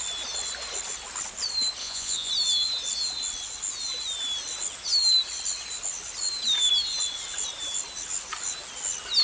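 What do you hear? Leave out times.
Outdoor nature ambience: a steady high insect trill with many short, falling bird chirps repeating throughout, often two or three in quick succession.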